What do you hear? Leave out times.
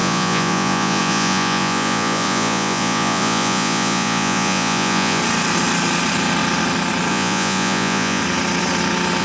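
Mosquito ultralight helicopter's engine running steadily.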